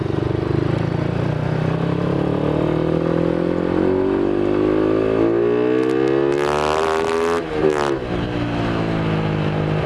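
A Yamaha Exciter 135 motorcycle's single-cylinder four-stroke engine, built up with a 62 mm BRT big-bore kit, pulls under throttle. Its pitch climbs steadily for several seconds, then drops sharply about seven and a half seconds in and runs steady again.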